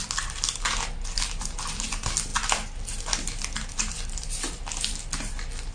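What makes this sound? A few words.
aluminium foil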